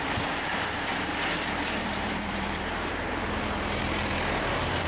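A bunch of road racing cyclists riding past, with tyre and wind noise, over a steady low hum of an engine running nearby.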